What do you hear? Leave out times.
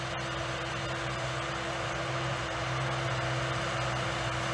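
New Holland T6.165 tractor running steadily under load while pulling a tillage implement through the field, getting steadily louder as it approaches.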